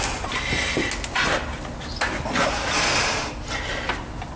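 Scattered light clicks and knocks, with some rubbing, of hands working hardware on a truck's air disc brake caliper at the wheel hub.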